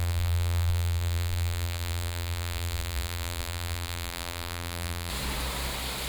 三峽區北114鄉道, New Taipei City - Mountain waterway
Mountain waterway, traffic sound
14 August 2017, ~11:00